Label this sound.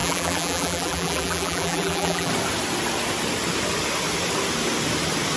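waterfall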